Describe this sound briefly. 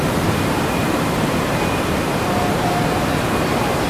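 Steady machinery noise from a distant heavy-industry plant: a continuous, even din with a thin, steady high whine and a low hum running through it.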